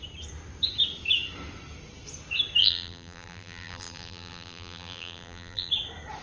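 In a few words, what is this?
bulbul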